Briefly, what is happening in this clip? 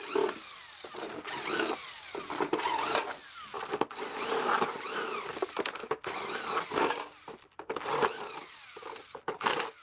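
Cordless impact driver running in repeated bursts, backing cross-head screws out of a hot plate's metal housing. Through the quieter middle stretch come scattered sharp clicks of screws and small metal parts being handled and dropped.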